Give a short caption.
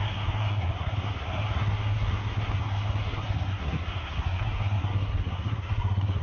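Royal Enfield Himalayan's 411 cc single-cylinder engine running at a steady throttle while riding, with the tyres on a wet, muddy unpaved road.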